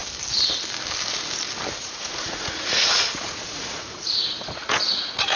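Metal spoon scraping and clinking against a stainless steel bowl as dressing is spooned out, with a few sharp clinks about four and a half seconds in.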